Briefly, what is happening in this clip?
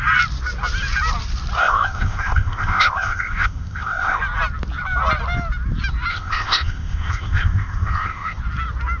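A flock of Canada geese honking and calling, many overlapping calls close by, over a steady low rumble.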